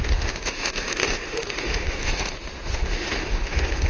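Crinkly rustling of the summit register's cache and its wrapping being handled and opened: irregular crackles, with a low rumble underneath.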